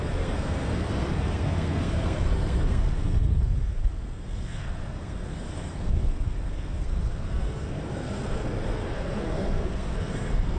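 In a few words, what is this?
jet engine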